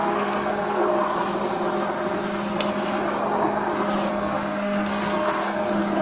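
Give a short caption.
Handheld immersion blender running in a pot of thick potato leek soup, blending in the cream.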